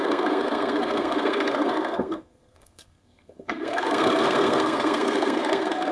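Bernina sewing machine stitching steadily through fabric, stopping for about a second midway with a faint click, then stitching again: sewing the start of a seam and back tacking to reinforce it.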